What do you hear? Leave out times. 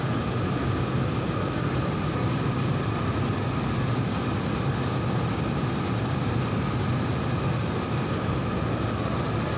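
Mustard oil mill machinery running.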